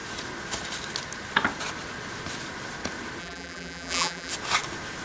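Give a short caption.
Scattered small clicks and taps, about half a dozen, of hands working with sheet craft foam and scissors on a wooden block, over a faint steady hum.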